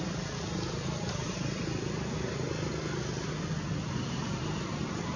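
Steady low rumble of motor traffic, even and unbroken, with a faint hiss over it.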